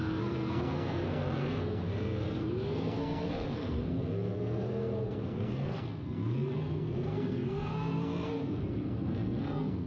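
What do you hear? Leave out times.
Engines of several rear-wheel-drive demolition derby cars revving and accelerating at once. Their pitches rise and fall and overlap throughout.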